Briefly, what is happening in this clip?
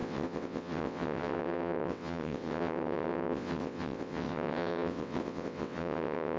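Fireworks bursting in the air.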